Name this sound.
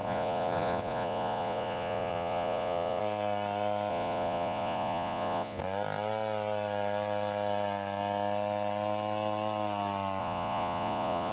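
chainsaw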